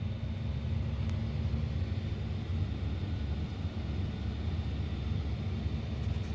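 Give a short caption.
Heavy farm machinery running steadily with a low rumble: a Dion forage wagon unloading chopped corn silage onto a silage bagger's conveyor, packing it into a plastic silage bag.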